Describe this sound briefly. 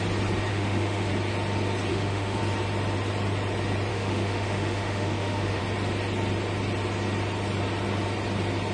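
A steady low hum with a constant hiss over it, unchanging throughout; nothing else stands out.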